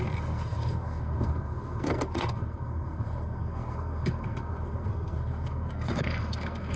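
Steady low rumble of a car's cabin while driving, with a few short sharp clicks, a pair about one and a half seconds in, one in the middle and another pair near the end.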